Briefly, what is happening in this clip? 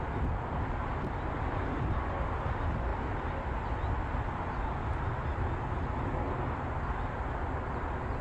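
A steady high-pitched insect drone over a low rumble.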